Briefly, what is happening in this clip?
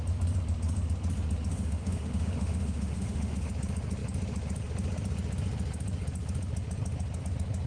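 Harley-Davidson Sportster 1200's air-cooled V-twin engine idling steadily.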